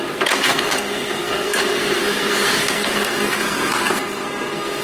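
HP LaserJet M110we laser printer printing a confirmation page: a steady mechanical hum, with a cluster of sharp clicks about half a second in and more clicks of the paper-feed mechanism as the sheet runs through and out.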